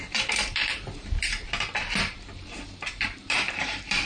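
Scattered light metal clicks and taps from a Seahawk Veleno 110 speargun as its steel shaft is pushed at the trigger mechanism. The shaft will not go in because the mechanism has already latched itself cocked.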